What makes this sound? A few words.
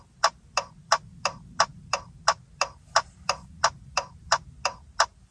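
turn signal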